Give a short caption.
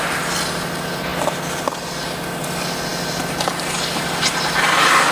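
Figure skate blades gliding and scraping on the ice.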